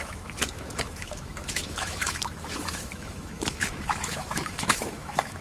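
Boots stepping through shallow creek water: irregular small splashes and drips, several a second.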